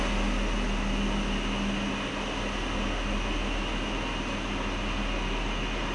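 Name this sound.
hum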